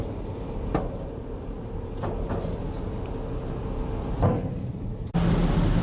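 Car rolling slowly onto a ferry, its rumble broken by a few sharp clunks as the wheels cross the loading ramp. About five seconds in it changes suddenly to a louder, steady low hum.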